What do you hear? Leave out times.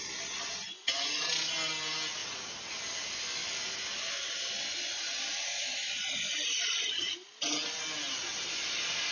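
Handheld cutoff wheel grinding through the sheet-steel rear quarter panel of a 1957 Chevy 210, throwing sparks. The cut is broken by a few brief dips.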